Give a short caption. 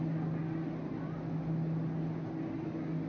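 Murmur of a packed indoor crowd, with a steady low hum underneath that breaks off briefly a few times.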